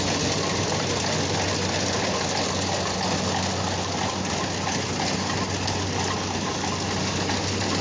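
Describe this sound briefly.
Kubota DC-70 series rice combine harvester running while it cuts and threshes the crop.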